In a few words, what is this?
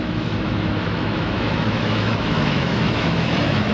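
locomotive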